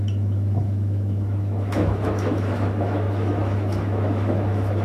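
Electrolux EWF 16589 W front-loading washing machine running with a steady low hum; from about two seconds in, water rushes and splashes in the drum.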